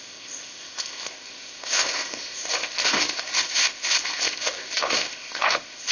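Footsteps crunching through dry leaves and brushing through undergrowth: irregular crackles that start about one and a half seconds in, with the sharpest snap about five and a half seconds in. Faint high chirping in the quiet opening.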